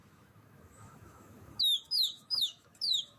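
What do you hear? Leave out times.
Red junglefowl chick distress calls: loud, high-pitched peeps, each falling in pitch, repeated in quick runs with short pauses between. It is the crying call of a lost chick calling for its mother.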